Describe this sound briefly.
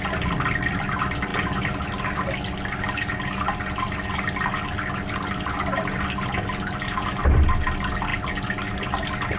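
Steady watery trickling and bubbling from a home-brewing rig whose strike water has just been heated, under a steady hum.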